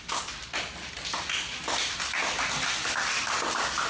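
A string of irregular light taps and knocks, sparse at first and thickening towards the end, the loudest a little over two seconds in.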